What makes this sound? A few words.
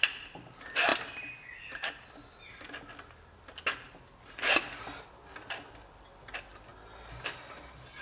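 metal shrinker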